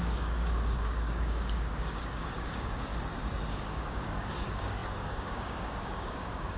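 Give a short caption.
Road traffic on a city street.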